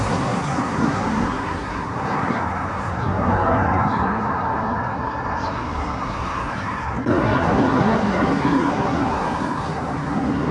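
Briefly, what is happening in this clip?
Road traffic noise: cars driving past on a busy street, with faint voices underneath. The level jumps abruptly a few times.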